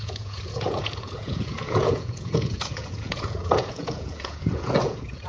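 Rowing eight moving along the water, oars dipping and sloshing, with scattered light knocks and faint voices.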